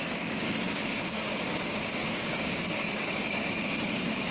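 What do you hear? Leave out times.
Ergin ER 4200 automatic carpet washing machine running, its rotating disc brushes scrubbing carpet on the conveyor: a steady mechanical running noise with a constant high hiss.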